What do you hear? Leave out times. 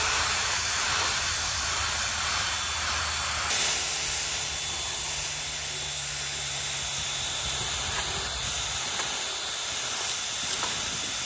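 Steady, loud hissing rush, like air or water forced out under pressure, with a thin high whine over it and a low hum underneath.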